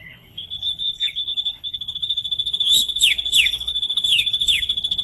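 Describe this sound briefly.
Drongo singing a long rolling trill. First comes a fast, steady series of high notes.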